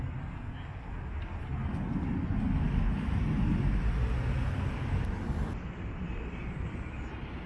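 City street traffic noise at an intersection: a steady rumble of passing cars, swelling louder about two and a half to four and a half seconds in as a vehicle goes by.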